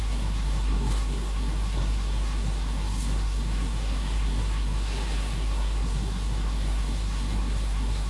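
Steady low hum with a faint even hiss, unchanging throughout.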